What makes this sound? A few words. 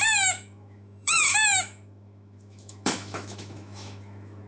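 squeaky toy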